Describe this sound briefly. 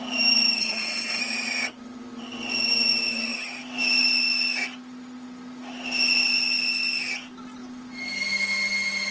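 Metal lathe running while a boring bar cuts inside the bore of a steel gear: a steady motor hum with a high-pitched tool squeal.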